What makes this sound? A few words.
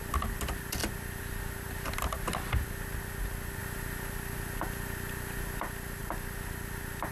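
computer keyboard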